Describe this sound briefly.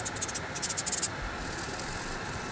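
Fume extractor fan running steadily, with brief scratchy scrubbing now and then as a brush works old solder flux off a circuit board.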